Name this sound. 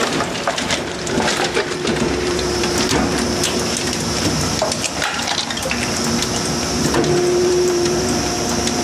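plastic shredder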